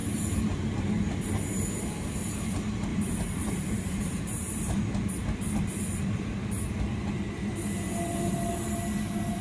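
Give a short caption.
Electric multiple-unit trains moving through a station: rumble with a steady high tone and a slowly rising motor whine.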